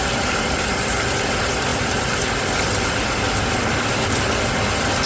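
Beef pieces sizzling steadily as they fry in a non-stick pot, being browned before the other ingredients go in.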